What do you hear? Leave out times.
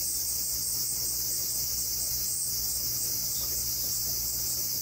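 Insects chirping faintly.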